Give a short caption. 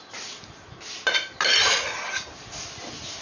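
Steel spoon clinking and scraping against a steel pot.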